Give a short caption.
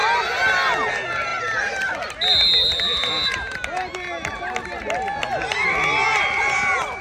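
Spectators and players shouting and cheering over one another during a youth flag football play.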